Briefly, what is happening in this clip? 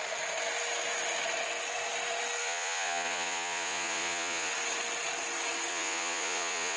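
An electric drill, mounted upside down as a homemade spindle sander, runs steadily with a whine, its sanding drum grinding against the edge of a wooden board.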